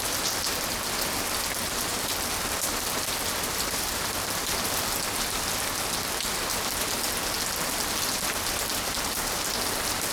Soundscapes > Other
RAIN Summer Rain.City Yard.Entrance Canopy.Eaves Leaking.Drops On Plants And Asphalt 3 EM
A sound recording made during heavy rain in the courtyard of a multi-storey apartment building in an old residential area. Recorded under the canopy of the entrance. Water pours from the eaves of the roof and falls onto the blind area and lawn. The courtyard is located between two apartment buildings, so you can hear the corresponding reverberation. I hope you enjoy it. Recorded June 13 , 2025 on Tascam DR-05x, with post processing. Location: Ekaterinburg City (Russia). I ask you, if possible, to help this wonderful site stay afloat and develop further. Enjoy it! I hope that my sounds and phonograms will be useful in your creativity. Note: audio quality is always better when downloaded.
town, rainfall, sound, shower, drops, heavy, field-recording, downpour, yard, white-noise, noise, ambience, environment, ambient, weather, courtyard, city, thunderstorm, raining, dripping, meditation, atmosphere, rain, background